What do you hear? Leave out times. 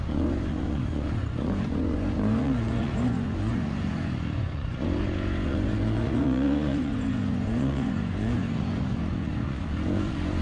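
Off-road dirt bike engine running under load.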